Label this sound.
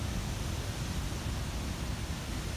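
waterfall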